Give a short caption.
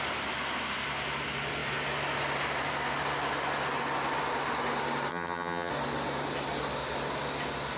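Kominato Railway diesel train running out of the station.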